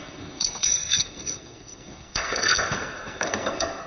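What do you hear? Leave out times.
Light metal clinks and clicks of milling-machine tooling being handled as a 5/8-inch end mill is fitted into the spindle.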